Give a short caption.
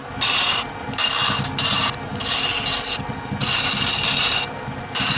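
A chisel cuts a spinning wooden toy wheel on a wood lathe in about six short scraping passes, rounding over the wheel's outside edges.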